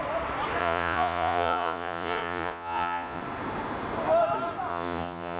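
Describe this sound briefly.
Footballers' voices shouting and calling out across the pitch during play, several at once and overlapping, over a steady background hiss.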